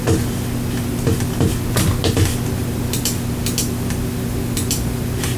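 Scattered light clicks and taps of someone working a computer, irregular and about a dozen in all, over a steady low electrical hum.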